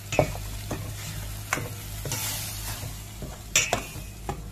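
Metal ladle stirring a spiced tomato masala in a stainless steel pot, clinking and scraping against the pot a few times, loudest about three and a half seconds in. Underneath, the masala sizzles, swelling briefly a little after one and a half seconds in.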